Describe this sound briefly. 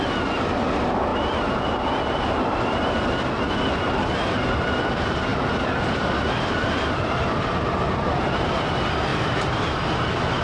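Interior running noise of a coach driving at speed: a steady engine and road rumble with a faint, wavering high whine.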